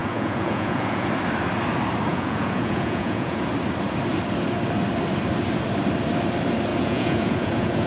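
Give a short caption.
Norfolk Southern mixed freight train's cars rolling by: a steady loud rumble and clatter of steel wheels on the rails, growing slightly louder over the stretch.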